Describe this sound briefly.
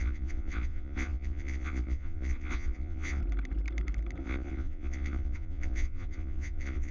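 Mountain bike riding over ice and hard-packed snow, heard as a steady low rumble of wind and ride vibration on the camera's microphone.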